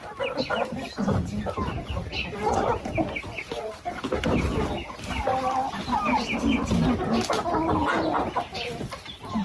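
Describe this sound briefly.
Domestic chickens clucking, with many short calls scattered throughout.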